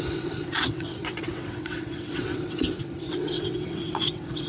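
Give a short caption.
Carving knife slicing white pine in short, irregular strokes, each cut a brief scrape of the blade through the wood, with pauses between cuts.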